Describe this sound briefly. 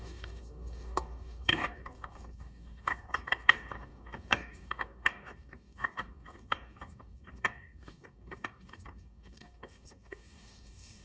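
Metal spin-on oil filter rubbing, scraping and knocking against the exhaust header and engine as it is worked into a tight space and threaded on by hand: irregular rubs with many sharp clicks.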